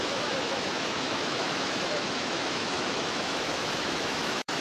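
Steady rush of whitewater in a mountain-river rapid, even and unbroken, cutting out for an instant near the end.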